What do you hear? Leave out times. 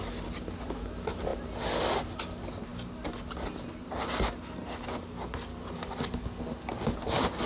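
Cardboard box and molded pulp packaging tray being handled and slid out, with rustling, scraping swishes and several sharp knocks.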